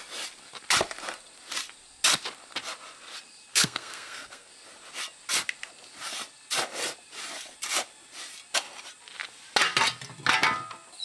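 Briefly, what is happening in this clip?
A steel shovel scrapes and strikes a concrete floor in rapid, repeated strokes as sand and cement are mixed dry for mortar.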